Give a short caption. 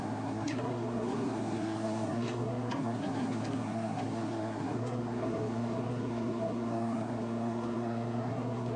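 Volvo excavator's diesel engine running steadily, heard from inside the cab.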